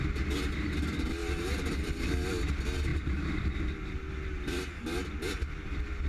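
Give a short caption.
Honda TRX250R's two-stroke single-cylinder engine running under load on a dirt trail, its pitch rising and falling as the throttle opens and closes. Wind buffets the microphone as a low rumble, and short knocks and clatter come from the quad over rough ground.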